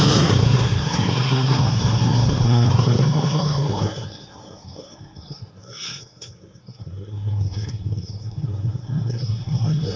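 Outdoor street noise of a vehicle passing, which dies away about four seconds in, leaving insects chirping steadily, with a couple of faint clicks.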